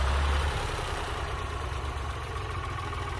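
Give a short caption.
Ford 4610 tractor's three-cylinder diesel engine running as it pulls a disc harrow through paddy soil.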